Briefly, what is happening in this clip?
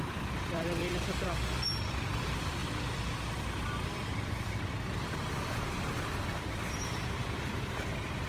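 Busy street traffic with a large diesel dump truck running close by, a continuous low rumble.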